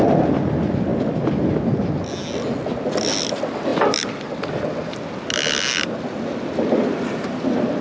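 Fishing reel ratcheting in four short bursts while a hooked fish is being fought, over a steady low rushing noise.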